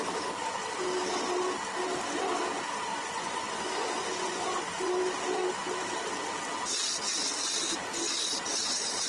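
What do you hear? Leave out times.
Wood lathe running while turning tools cut a spinning wooden spindle.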